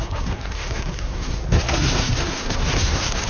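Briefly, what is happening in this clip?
Cyclone-force wind buffeting the microphone in a deep, gusty rumble, over a steady hiss of wind-driven rain and spray from a waterfall being blown back upward.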